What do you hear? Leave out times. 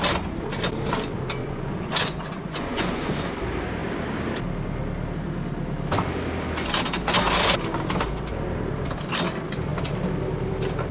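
Tractor engine running steadily throughout.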